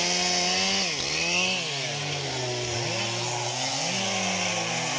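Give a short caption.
Stihl MS 362 two-stroke chainsaw running at high revs while cutting through logs, its engine note dipping and rising again and again as the chain bites into the wood and frees up.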